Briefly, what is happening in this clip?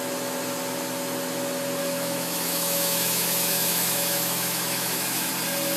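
Two upright vacuum cleaners, a 1984 Hoover U7008 and a 2001 Panasonic Icon, switched on together with a click.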